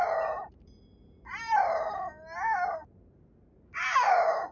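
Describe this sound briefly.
Snow leopard calling: four short, loud mewing calls, each falling or arching in pitch.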